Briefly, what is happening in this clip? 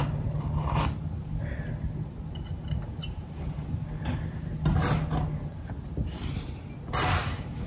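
Paintbrush bristles scratching across wood paneling in several short strokes.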